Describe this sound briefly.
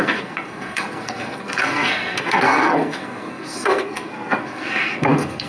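Plastering tools knocking and scraping: a long metal straightedge handled against the wall and a steel plastering trowel worked on the wet plaster. About five sharp knocks.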